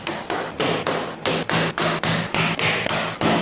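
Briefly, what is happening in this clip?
Plastic LEGO bricks and plates being pressed and snapped into place.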